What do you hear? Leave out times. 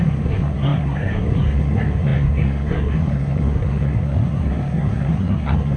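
Steady low mechanical hum with faint, indistinct voices over it.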